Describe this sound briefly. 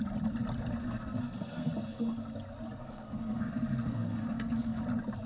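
Underwater sound heard through a camera housing: a scuba diver's regulator breathing.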